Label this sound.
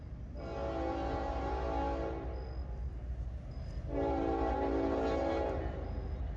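train horn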